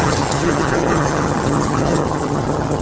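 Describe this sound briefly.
Steady rain with a long roll of thunder.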